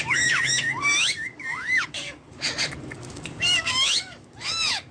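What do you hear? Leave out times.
Ringneck parrots calling: quick runs of high squawks, squeaks and rising and falling whistled chirps, with short pauses between runs.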